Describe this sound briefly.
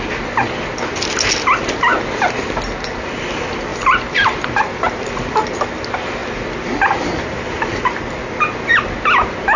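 Four-week-old Silky Terrier mix puppy whimpering in short, high squeaks, on and off.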